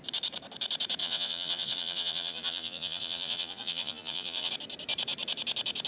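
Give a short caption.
P-SB7T Spirit Box sweeping through FM radio stations: rapid, regular chopping of radio static and clipped broadcast fragments, with a hissy band high up.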